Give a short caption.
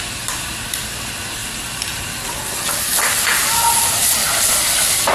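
Minced shallots sizzling in hot oil in an aluminium pot while wooden chopsticks stir them.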